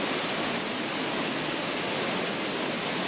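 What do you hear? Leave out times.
Steady rushing of falling water from the cascades of the Ripaljka waterfall on the Gradašnica river.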